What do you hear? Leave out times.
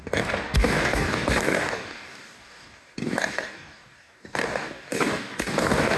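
Fireworks being launched from the ground and bursting overhead.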